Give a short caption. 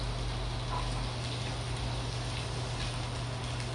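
Skewered pork belly and beef makchang (intestine) sizzling on a hot griddle pan with a steady hiss, over a low steady hum.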